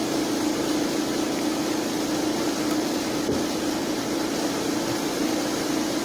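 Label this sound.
machine hum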